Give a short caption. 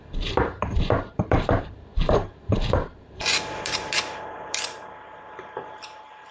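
Stone pestle pounding shallots in a granite mortar.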